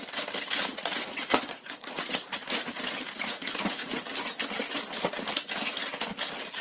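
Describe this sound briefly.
Rock 'Em Sock 'Em Robots toy being played: a rapid, uneven clatter of plastic clicks and clacks as the handle buttons are pumped and the robots' arms punch.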